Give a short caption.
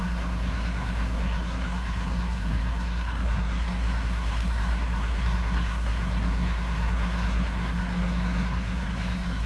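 Small crawler bulldozer's diesel engine running steadily with a low hum as it works the blade through dirt and rock.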